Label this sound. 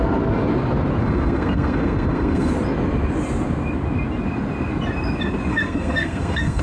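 train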